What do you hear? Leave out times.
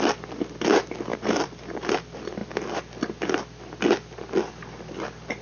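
Close-miked eating of a cheese-topped bread roll: crunchy bites into the crust and steady moist chewing with many small crackles.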